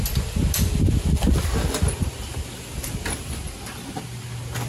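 Folding bike trailer being handled and stowed: a few sharp clicks and knocks of its frame over low rumbling that dies down after about two seconds.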